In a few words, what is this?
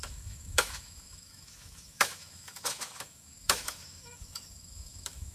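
strikes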